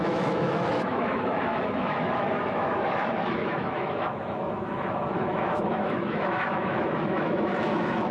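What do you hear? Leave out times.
Jet aircraft engine noise from aircraft in flight.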